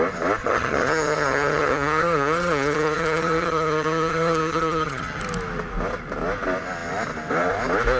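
KTM 250 EXC two-stroke enduro motorcycle engine heard close up, revving up and down with the throttle in soft sand. It holds a steady high rev for about two seconds mid-way, then drops off about five and a half seconds in before picking up again.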